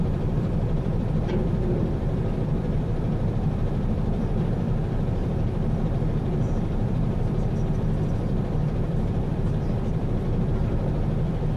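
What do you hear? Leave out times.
Diesel engines of a New Holland excavator and a CAT dump truck running steadily under load as the excavator loads the truck.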